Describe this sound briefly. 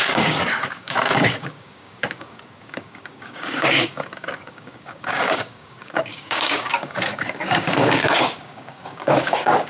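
Cardboard box and packing being handled as an RC buggy is unpacked: irregular rustling, scraping and light clatter in bursts, with short quiet gaps.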